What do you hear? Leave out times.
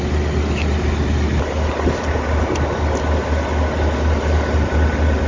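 Irish Rail 2800 Class diesel railcar standing at a platform with its engine idling: a steady low rumble.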